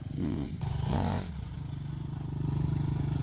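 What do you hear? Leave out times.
Dirt bike engines running, with the throttle opened in short bursts several times as the riders lift the front wheel into wheelies.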